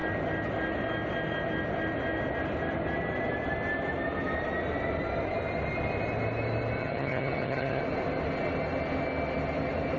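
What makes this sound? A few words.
diesel locomotive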